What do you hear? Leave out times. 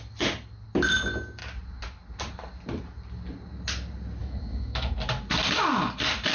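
Cordless impact wrench hammering an ARP crankshaft bolt into the harmonic damper hub of a 392 Hemi, running the bolt down ahead of torquing it to 130 foot-pounds. Light clicks and knocks come first as the tool is set up.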